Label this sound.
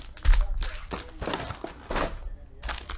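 foil wrapper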